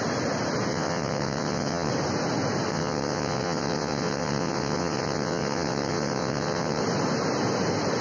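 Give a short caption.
Loud, steady rush of muddy floodwater pouring over a dam weir and churning in the turbulent water below it. The river is in full flood, swollen by cyclone rain.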